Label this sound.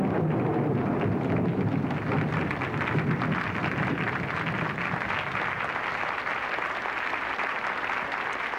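applause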